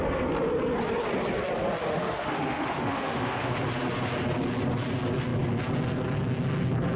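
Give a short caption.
F-15 fighter jet's twin turbofan engines, loud and steady as the jet flies overhead.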